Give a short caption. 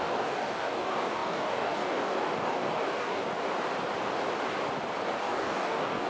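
River water pouring steadily over a low rock ledge into a churning pool: the continuous rush and splash of a small waterfall.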